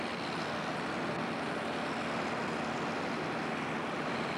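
Super stock pulling tractor's turbocharged diesel engine running loud and steady at the starting line.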